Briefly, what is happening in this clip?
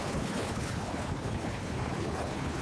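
Van Dutch 55 motor yacht running at speed through choppy inlet water: the rush of its hull wash and the surf, with a low engine drone underneath and wind buffeting the microphone.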